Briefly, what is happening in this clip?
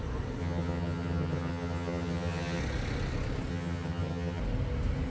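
Street traffic noise: a steady low engine rumble.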